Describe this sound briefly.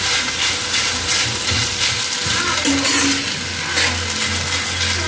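Boiled noodles being stir-fried in oil and sauce in a wok: a steady sizzle, with the scrape and click of a metal spatula mixing them against the pan now and then.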